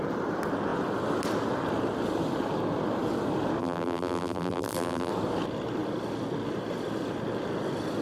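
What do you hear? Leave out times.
Wood fire burning in a forge with a steady rushing noise, joined now and then by a sharp pop of burning wood.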